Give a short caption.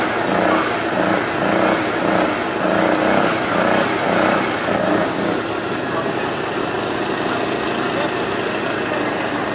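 Small petrol engine of a portable hydraulic rescue-tool power unit running steadily while the hydraulic tools work on a car body, with a few sharp knocks.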